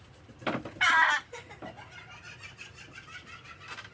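A person's short, loud vocal outburst about a second in, followed by softer vocal sounds and a few sharp clicks.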